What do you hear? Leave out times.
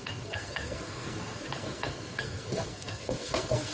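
Diced vegetables frying with a steady sizzle in a non-stick wok, while a utensil stirs and scrapes them, tapping against the pan in clusters of sharp clicks with short pauses between.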